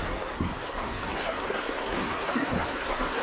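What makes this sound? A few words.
creek water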